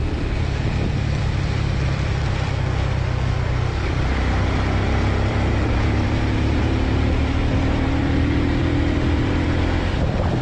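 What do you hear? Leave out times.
Small motorbike engine running at riding speed, with heavy wind rushing over the microphone. The engine note shifts a little from time to time.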